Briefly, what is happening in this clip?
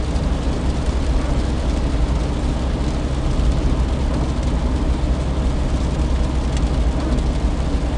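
Car driving at about 60 km/h in rain, heard from inside the cabin with the windows closed: a steady low road and engine rumble under an even hiss of rain and wet road.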